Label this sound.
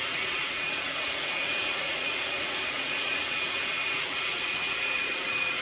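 heat gun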